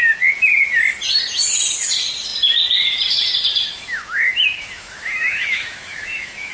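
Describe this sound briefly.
Several birds chirping and singing continuously: quick, high, overlapping calls that slide up and down in pitch.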